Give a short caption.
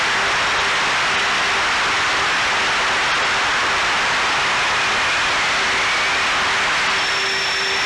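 Radio-controlled OV-10A Bronco model plane under power, heard from its onboard camera: a loud steady hiss of propeller wash and wind, with a faint motor whine underneath.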